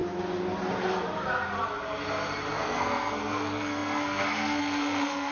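Drift car's engine held at high revs as the car slides sideways, tyres skidding. The engine note stays fairly steady, rising slightly, then easing off near the end.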